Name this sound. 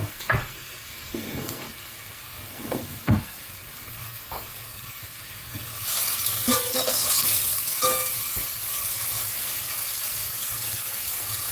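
frying onion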